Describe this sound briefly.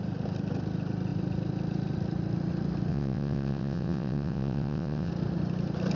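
The engine of a moving road vehicle running at a steady cruising speed, with road and wind noise.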